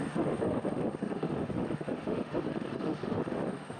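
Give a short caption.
Twin-engine jet airliner's engines at takeoff thrust as it lifts off and climbs away: a loud, steady, broad rumble with no distinct beat.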